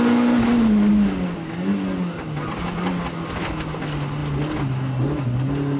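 Rally car engine heard from inside the cabin, held at high revs and then lifted off about a second in, dropping to lower revs that waver up and down as the car slows through a bend. Scattered sharp ticks of stones thrown against the car come in over the dirt section.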